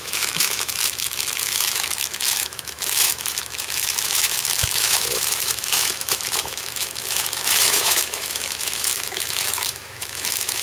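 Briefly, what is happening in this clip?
A baby's hands grabbing and squeezing a soft cloth crinkle book, its crinkly lining crackling irregularly, on and off.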